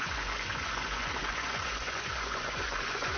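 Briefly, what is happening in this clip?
Hot oil sizzling and crackling steadily around a whole chicken deep-frying in a steel pan.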